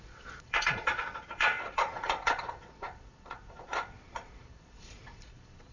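Small metallic ticks and clicks of bolt hardware, washers and nuts being handled and fitted onto a bumper bracket's tab bolts. There is a quick run of clicks in the first couple of seconds, then a few scattered ticks.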